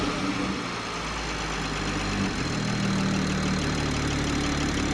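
2020 Toyota Supra engine with a newly fitted Precision 6262 ball-bearing top-mount turbo, idling steadily as it settles after a quick throttle blip.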